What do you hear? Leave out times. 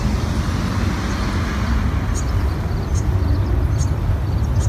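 Jet airliner climbing out after takeoff.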